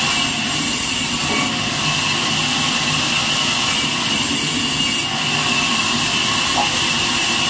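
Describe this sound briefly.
A vertical band saw cutting rain tree wood, a steady high hiss that runs without a break. There are a few light knocks as the pieces are handled.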